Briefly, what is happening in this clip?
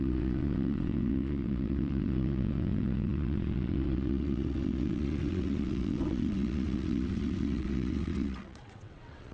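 BMW S1000RR's inline-four engine running under way at low speed.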